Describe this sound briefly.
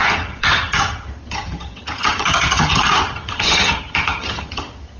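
Typing on a computer keyboard in quick bursts of keystrokes.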